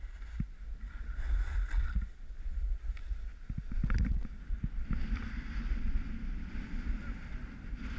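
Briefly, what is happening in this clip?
Salomon Rocker II skis hissing and scraping over groomed snow during a fast descent, with wind buffeting the microphone.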